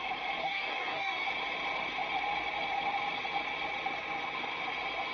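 Toy clothes dryer running with a steady whir as its drum tumbles a load of doll clothes, with a few held tones over it.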